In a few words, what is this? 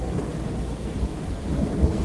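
thunder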